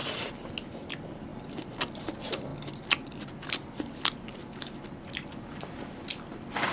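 Close-miked biting and chewing of a toasted bread sandwich: quiet, scattered crunching clicks.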